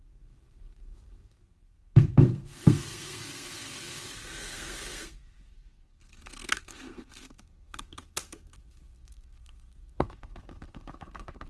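A few knocks, then water rushing steadily into a tank for about two and a half seconds, stopping abruptly, as an electrolytic pickling bath is made up. Scattered clicks and light crackling follow.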